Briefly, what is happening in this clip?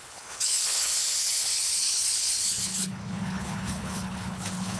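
Aerosol spray-paint can hissing: a run of about seven quick short sprays.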